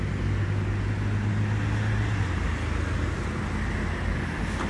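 Road traffic on a multi-lane city road: motor vehicles passing, with a steady low engine hum that shifts about halfway through.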